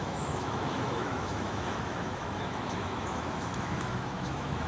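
Steady road traffic noise: a continuous hum of cars passing on the street.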